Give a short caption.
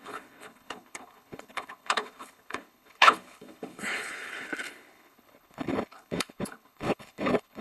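Scattered clicks and knocks of RCA cable plugs being handled and pushed into the rear sockets of a phono preamp, with two short hissing bursts among them.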